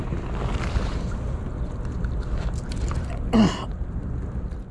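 A steady low rushing rumble of outdoor noise. About three and a half seconds in comes a short, loud grunt with a falling pitch.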